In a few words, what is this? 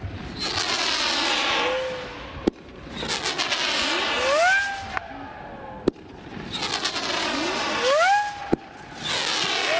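fireworks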